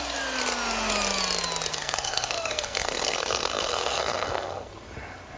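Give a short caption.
Rupes dual-action polisher running under heavy, steady pressure while compounding a spot of car paint, its hum wavering in level as it is worked.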